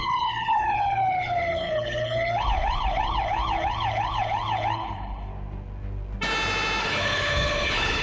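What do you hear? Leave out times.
Siren of an Iveco EuroCargo fire truck with a Magirus aerial ladder stepping through its tones: a few short steady tones.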